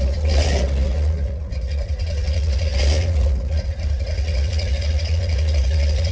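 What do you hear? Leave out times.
A 1970s Ford pickup's engine running just after being started.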